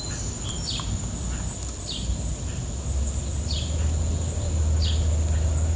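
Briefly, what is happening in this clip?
Summer insect chorus.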